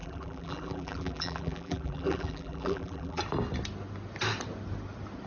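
A raccoon pawing at and eating from a ceramic plate: several sharp clinks and taps of claws and plate, with a low steady hum underneath.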